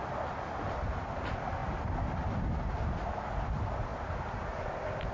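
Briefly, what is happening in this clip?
Outdoor background noise: a low, uneven rumble under a steady hiss, with a few faint clicks.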